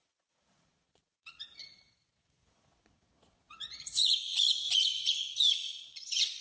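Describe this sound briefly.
A baby monkey's high-pitched squealing calls in three loud bouts of rapid chirps.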